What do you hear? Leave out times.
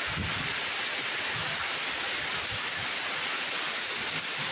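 Heavy rain falling steadily on a road, puddles and a roof, an even hiss.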